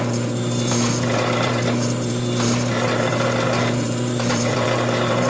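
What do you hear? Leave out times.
Hydraulic forging press running: the pump motor's steady hum.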